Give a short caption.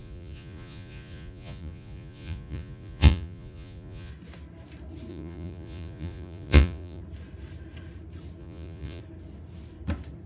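Dough being kneaded by hand, quiet.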